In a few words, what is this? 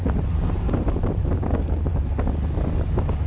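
drift car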